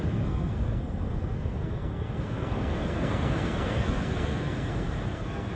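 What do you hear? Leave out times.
Sea surf washing against a rocky shore, with wind rumbling on the microphone.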